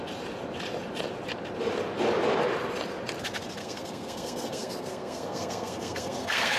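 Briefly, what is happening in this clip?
Small brush scrubbing wet carbon deposits off the metal vane ring of a diesel variable-geometry turbocharger: a steady scratchy rubbing made of quick back-and-forth strokes.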